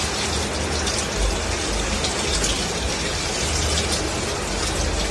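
A steady hiss like light rain, with scattered faint ticks. Near the end comes a sharp click as the plastic drip tray is pulled free of the back of the refrigerator.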